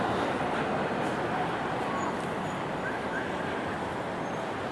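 Steady street background noise of a city avenue: a continuous hum of traffic with faint, brief distant sounds over it.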